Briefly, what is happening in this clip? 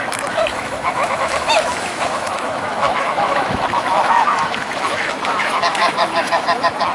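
A flock of greylag geese honking continuously, many calls overlapping at once.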